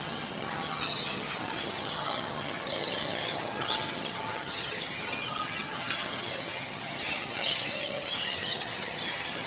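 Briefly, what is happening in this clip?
Many birds chirping and calling over a steady hiss of outdoor background noise, with a faint low hum underneath.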